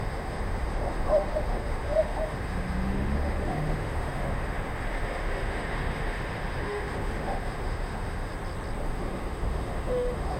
Mudan Township, Pingtung County - Evening in the mountain road
Evening in the mountain road, Traffic sound, Dog barking, Village Broadcasting Message